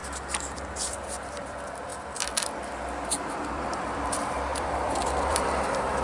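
Foil wrapper of a tube of Polo mints crinkling in short scattered clicks as fingers push out the crumbling mints, over a steady low background hum.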